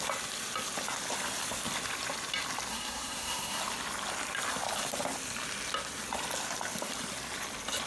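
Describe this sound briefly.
Wooden spatula stirring whole peeled potatoes in a metal saucepan, with frequent knocks and scrapes against the pot, over a steady sizzle of the frying tomato sauce.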